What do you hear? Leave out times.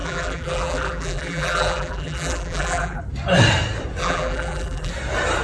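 A kettlebell lifter's hard breathing under effort.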